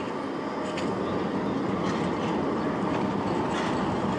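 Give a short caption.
Articulated city tram rolling past on street track. Its wheels click irregularly over rail joints and points against a steady rumble and whine that grows slowly louder.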